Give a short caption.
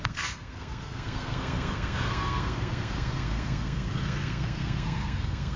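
Steady rumble of passing street traffic and motor vehicles, with a few sharp knocks scattered through it.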